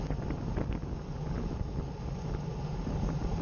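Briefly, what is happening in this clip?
Steady wind rush on the microphone of a camera mounted on a road bicycle riding at speed, mostly a low rumble.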